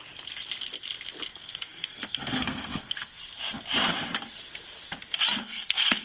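Makita half-inch drill with a mixing paddle churning stiff, fairly dry mortar in a plastic bucket, run in uneven spurts, with the paddle rattling and scraping through the mix.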